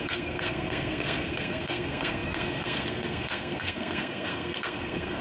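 A ladle scraping and knocking against a wok, with irregular sharp clicks a few times a second, as latik (coconut-milk curds) is stirred while it fries in its own oil. A steady sizzle runs underneath.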